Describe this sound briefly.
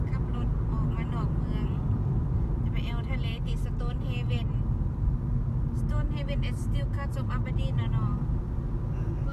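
Steady low rumble of a car's engine and tyres heard from inside the cabin while driving, with talking over it.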